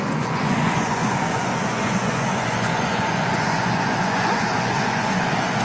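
Foam machine's blower running with a steady, even whir.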